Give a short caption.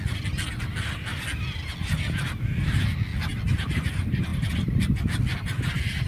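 A flock of seabirds circling overhead, calling continuously in many short overlapping cries, with wind rumbling on the microphone.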